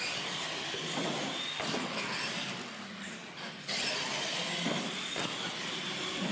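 Electric R/C monster trucks racing flat out across a concrete floor: motors and gears whining, tyres rolling. A faint high whine rises a little as they pick up speed, and the sound jumps louder again about three and a half seconds in.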